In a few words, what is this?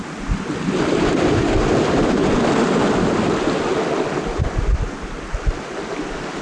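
waves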